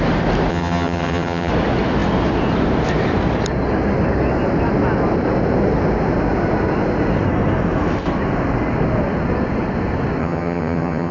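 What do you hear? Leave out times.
Steady outdoor ambience of a large city square.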